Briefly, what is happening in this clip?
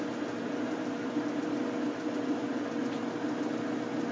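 American Pacemaker geared-head engine lathe running with a steady, quiet whir of its gearing, freshly oiled after arriving with too little oil.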